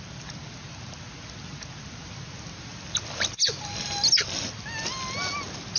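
Baby long-tailed macaques crying: sharp, shrill squeaks begin about three seconds in, with a wavering, whining cry among them.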